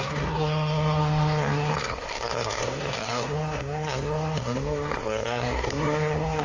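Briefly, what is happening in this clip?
Battery-powered string trimmer running, its electric motor and spinning line whining steadily as it cuts grass along the edge.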